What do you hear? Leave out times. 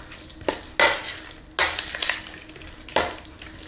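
A spoon stirring a thick, wet chicken and vegetable pot pie filling in a mixing bowl: sharp knocks of the spoon against the bowl, about eight of them at uneven intervals, with a wet stirring noise between.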